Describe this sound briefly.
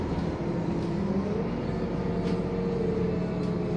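City bus engine and drivetrain running while the bus drives, heard from inside the passenger cabin.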